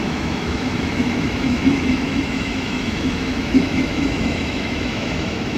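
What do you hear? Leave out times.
DB class 111 electric locomotive and double-deck coaches passing on the track, with a steady wheel-and-rail rumble that slowly fades as the train moves away.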